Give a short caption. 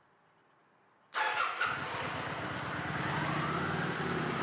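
A few clicks.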